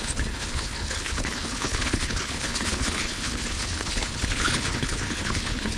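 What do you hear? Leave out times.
Fezzari Cascade Peak mountain bike ridden over rough, rocky trail ground: a continuous crackling clatter of tyres and bike rattling over rocks.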